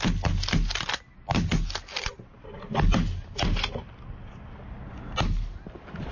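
Shotguns from several hunters firing a rapid, ragged volley at a flock of snow geese: many overlapping shots through the first four seconds, then one last lone shot about five and a half seconds in.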